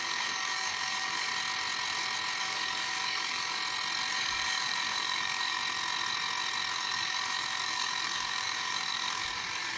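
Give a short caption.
End mill on a milling machine cutting flats into a resin pen blank.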